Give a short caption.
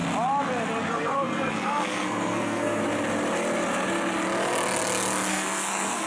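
Several street cars' engines running as they lap an oval track together, with voices from the crowd or a public-address announcer mixed in underneath.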